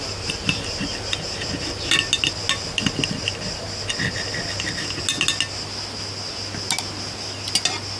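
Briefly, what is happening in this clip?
A knife clicking and scraping against a glass plate while slicing a crusty tandoor-baked flatbread into wedges, in irregular clusters of sharp ticks.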